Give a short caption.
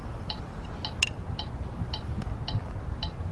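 A metronome ticking at 110 beats per minute.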